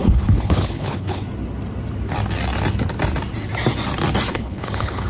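Thin plastic bag rustling and crinkling in irregular bursts as it is worked off a boxed coffee machine.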